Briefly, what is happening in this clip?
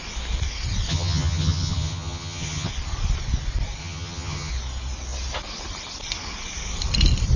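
Aerosol spray paint can hissing as lines are sprayed onto the steel side of a freight wagon.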